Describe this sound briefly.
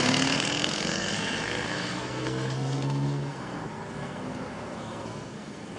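Road traffic: a motor vehicle's engine passing close.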